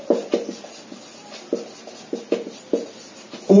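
A marker writing on a whiteboard: a string of short, irregular strokes and taps as a word is written out. A man starts speaking near the end.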